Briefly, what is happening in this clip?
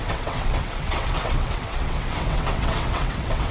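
Rain falling in a summer thunderstorm, with sharp drops ticking close by over a steady low rumble.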